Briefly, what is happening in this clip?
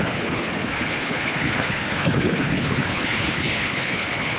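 Heavy rain falling steadily, mixed with cars swishing along a flooded, wet road.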